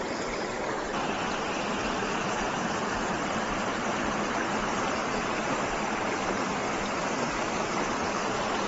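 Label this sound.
stream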